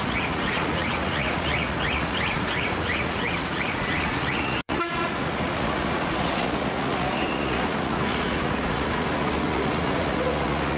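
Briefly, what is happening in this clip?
Night street traffic around a heavy-truck convoy: diesel engines running steadily, with short horn toots now and then.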